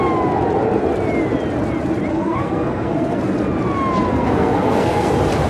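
A siren wailing in slow sweeps, its pitch rising and then falling about once every three seconds, over a heavy, steady rush of tornado wind.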